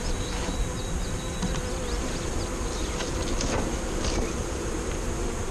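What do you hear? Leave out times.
Italian honey bees from a swarm buzzing around the handled cluster, a faint steady hum.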